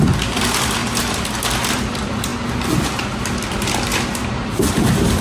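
Plastic wrapping rustling and cardboard packing being handled as patient-lift parts are unpacked from a box, with scattered small clicks and a knock about a third of a second in and another near the end.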